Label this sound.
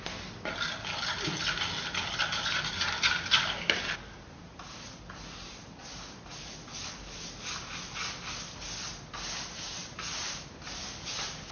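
hand sanding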